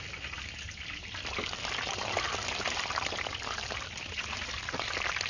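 Battered fish strips deep-frying in hot oil in a disca, at about 180 °C: a steady, dense sizzle with many small crackles.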